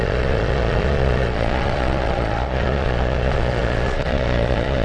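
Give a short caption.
BMW F800GS parallel-twin engine running steadily while riding, with wind and road noise. The engine note shifts in pitch several times.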